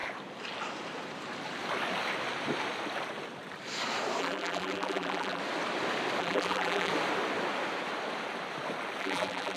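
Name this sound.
ocean waves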